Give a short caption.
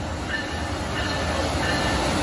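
NJ Transit ALP-45DP dual-mode locomotive, running on its diesel engine, passing close by with a multilevel passenger set: a deep engine rumble and wheel noise that grow louder as it goes by, with faint high wheel squeals.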